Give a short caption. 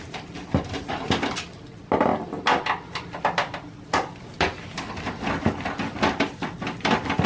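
Phillips screwdriver backing out the power-supply screws from the steel chassis of a Dell Precision T5500: irregular metallic clicks and scrapes of the bit in the screw heads, with louder clinks as the small steel screws come free and are set down.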